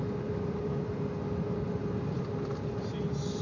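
Iveco truck's diesel engine running in tenth gear under engine braking on a long downhill grade, heard inside the cab: a steady drone with a steady whine over it. A short hiss comes near the end.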